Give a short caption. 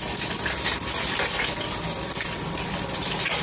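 Eggs frying in hot oil in a small skillet: a steady sizzle with scattered crackles and pops, as a metal spoon bastes the eggs with the oil.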